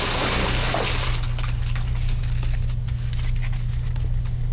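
Trading card pack wrapper crinkling as it is torn open, loudest in the first second, then fading to faint ticks and rustles of cards being handled, over a steady low hum.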